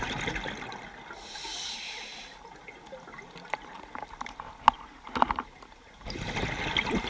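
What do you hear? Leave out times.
A scuba diver breathing through a regulator underwater: short hissing inhalations alternate with longer gurgling bursts of exhaled bubbles, several breaths in turn.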